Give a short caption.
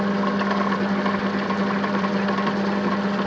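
Metal lathe running steadily while its tool turns a taper on a cast aluminium-bronze (95% copper, 5% aluminium) workpiece: a steady motor hum under the rough noise of the cut.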